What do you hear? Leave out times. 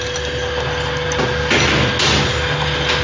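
Steady low hum of workshop machinery.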